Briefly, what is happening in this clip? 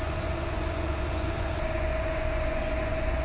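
Engine of an 8x8 wheeled armoured vehicle idling.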